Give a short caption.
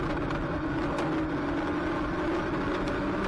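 Junior banger race car's engine running hard, its pitch rising and falling as it accelerates and lifts. Frequent sharp knocks and clatters sound over the top.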